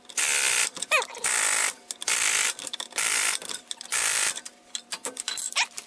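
Impact wrench running lug nuts onto a wheel in a series of short trigger bursts of about half a second each, then a longer burst of hammering near the end.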